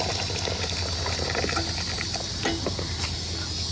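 Hot water pouring in a stream from an aluminium percolator and splashing into a collapsible silicone basin, followed by a couple of light knocks about two and a half to three seconds in.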